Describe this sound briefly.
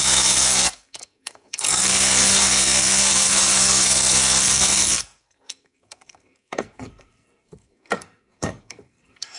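Cordless power tool spinning a socket on an extension to back out the E10 Torx bolts of the N55 engine's oil filter housing.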